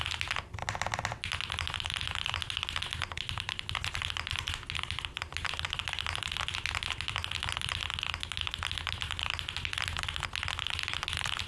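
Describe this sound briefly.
Continuous typing on a Bear65 v2 Alice-layout mechanical keyboard with Red Jacket switches in an aluminium plate, case foam fitted and tape over the PCB flex cuts. Rapid key clacks.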